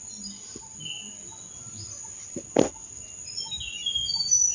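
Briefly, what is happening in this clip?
Small birds chirping now and then over a steady high whine, with a few short rustles of a hand scraping and piling sand and several sharp clicks.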